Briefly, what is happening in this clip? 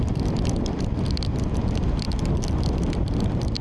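Steady wind noise on a bike-mounted camera's microphone while riding at speed in the rain, with a constant scatter of raindrops ticking on the camera housing.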